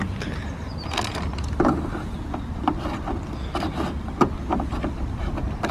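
Scattered small clicks and knocks of a car's plastic fuel cap being twisted and worked in the filler neck, irregular rather than rhythmic.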